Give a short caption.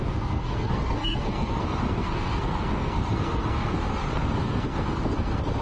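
Royal Enfield Himalayan's 411 cc single-cylinder engine running at a steady highway cruise, mixed with wind and road noise, with a few short high chirps now and then.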